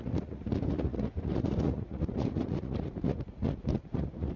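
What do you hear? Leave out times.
Wind buffeting the camera microphone in irregular gusts, a loud uneven rumble that rises and falls throughout.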